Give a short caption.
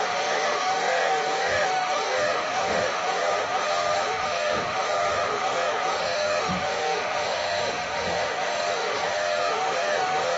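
Wahl electric pet clippers buzzing steadily as they shave a Persian cat's long coat.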